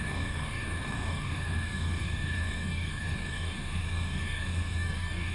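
MBB Bo 105 twin-turbine helicopter in flight heard from inside the cabin: a steady rotor and engine drone with a high whine over it. A brief click near the end.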